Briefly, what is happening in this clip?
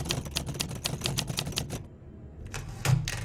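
Manual typewriter keys struck in rapid, irregular runs of sharp clicks.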